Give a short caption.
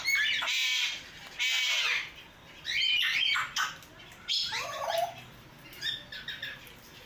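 Alexandrine parakeets squawking: a string of short, harsh calls that glide up and down in pitch, with brief pauses between them.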